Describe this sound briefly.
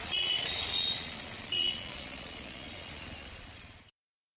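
Street traffic: a steady rumble of passing motorbikes and cars.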